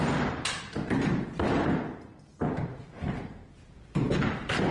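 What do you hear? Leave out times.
Repeated hammer blows as wooden mantel trim (crown moulding and MDF) is knocked and pried off a fireplace surround.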